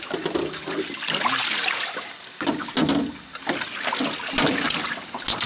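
Water splashing and trickling from a landing net holding a freshly caught fish at the side of an aluminum boat. Three sharp knocks come near the end.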